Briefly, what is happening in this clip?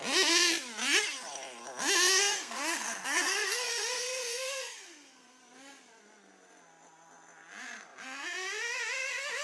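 CRE-tuned Novarossi 528 nitro engine in a Hyper 9 RC buggy, revving up and down over and over as the buggy drives.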